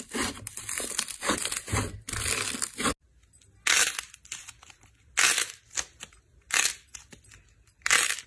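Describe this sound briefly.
Slime being pressed and squeezed by hand, giving many short sticky clicks and pops.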